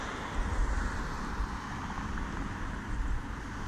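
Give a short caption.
Wind buffeting the microphone on a moving electric scooter, mixed with road and traffic noise that swells and fades.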